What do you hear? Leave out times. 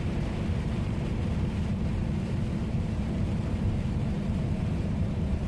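Steady driving noise heard from inside a vehicle on a rain-soaked road: a low engine and road drone with a hiss of tyres on wet pavement and rain.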